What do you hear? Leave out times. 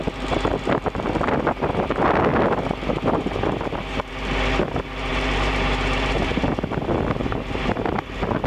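John Deere 672A motor grader's diesel engine running, heard from inside the cab.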